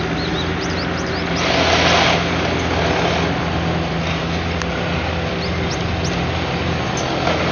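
Small excavator's diesel engine running steadily while it works on the track bed, with a few short bird chirps over it.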